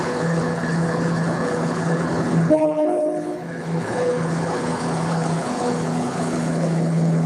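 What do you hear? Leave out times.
Class 170 Turbostar diesel multiple unit's underfloor diesel engines running steadily.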